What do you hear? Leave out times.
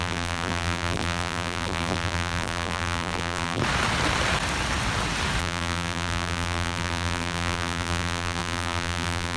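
Steady rain falling, an even hiss dotted with many sharp ticks of individual raindrops striking close by.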